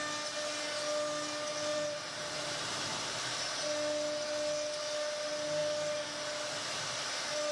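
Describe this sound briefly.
A 1325 CNC wood router's spindle cutting a pattern into a wooden board.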